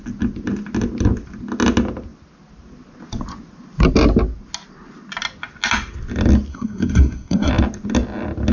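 A small screwdriver driving tiny screws into the metal window guide rails of a scale-model car door: irregular clicks, scrapes and taps of metal parts, with one heavier thump about halfway through.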